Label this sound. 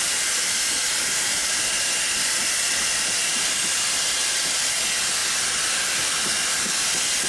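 steam locomotive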